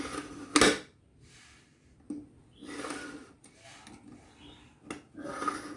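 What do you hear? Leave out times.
Steel kitchen knife blade drawn repeatedly through a pull-through knife sharpener's sharpening wheels.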